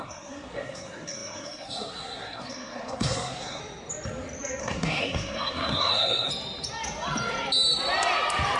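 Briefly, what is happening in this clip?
A basketball dribbling and bouncing on a hardwood gym floor, under steady shouting and chatter from players, coaches and spectators, all echoing in a large gym.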